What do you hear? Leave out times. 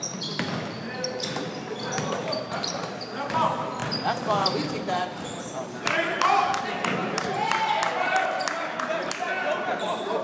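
Basketball being played on a hardwood gym floor, echoing in the large hall: the ball bouncing, footfalls and repeated short knocks.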